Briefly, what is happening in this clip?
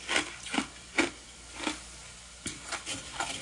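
Chunks of freezer frost being bitten and chewed: several runs of quick, crisp crunches separated by short pauses.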